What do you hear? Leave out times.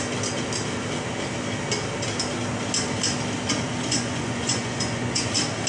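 Wire balloon whisk stirring sugar syrup in a stainless-steel saucepan, its tines clinking irregularly against the pan.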